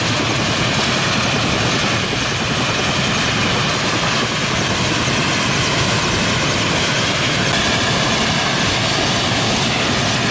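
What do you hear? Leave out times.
Mil Mi-17 helicopter running on the ground, its twin turboshaft engines and main rotor turning. The noise is loud and steady, with a high whine over it.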